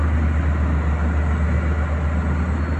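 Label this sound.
truck engine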